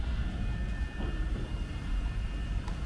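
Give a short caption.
Steady low roar of a paint spray booth's ventilation, even and unbroken.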